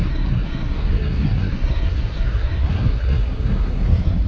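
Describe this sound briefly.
Wind buffeting an action camera's microphone on a moving bicycle: a loud, steady low rumble.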